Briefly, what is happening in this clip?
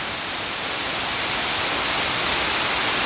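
Steady rush of Ramona Falls, a tall cascading waterfall.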